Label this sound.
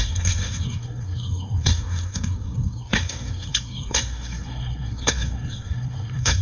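knife digging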